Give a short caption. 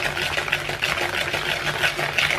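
Wire whisk beating a thick butter, sugar and egg batter in a plastic bowl: rapid, steady strokes scraping and clicking against the bowl.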